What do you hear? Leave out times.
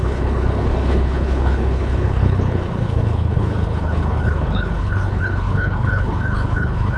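Motorcycle engine running steadily while riding, with road noise.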